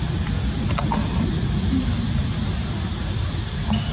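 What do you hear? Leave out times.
Outdoor forest ambience: a steady low rumble and a steady high hiss, with a few short rising chirps and a few sharp clicks.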